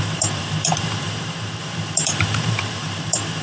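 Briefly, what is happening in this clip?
Computer mouse clicking: sharp single and paired clicks at irregular intervals over a faint steady low hum.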